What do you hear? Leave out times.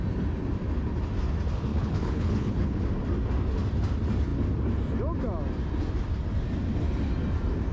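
Freight cars of a long CSX manifest train rolling past close by: a steady, loud rumble of steel wheels on the rails.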